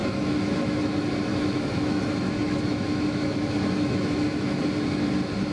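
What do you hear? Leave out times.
Boeing 767 cabin noise during taxi, heard from inside the passenger cabin: a steady drone from the idling jet engines and cabin air, with a constant low hum and several fainter steady whines above it.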